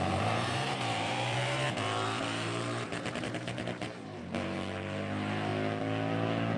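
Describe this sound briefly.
Drag-racing motorcycle engine at full throttle on a quarter-mile pass, its pitch climbing through each gear and dropping back at every upshift.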